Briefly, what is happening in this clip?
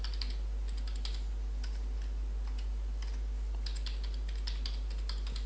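Typing on a computer keyboard: several bursts of quick keystrokes with short pauses between them, over a steady low hum.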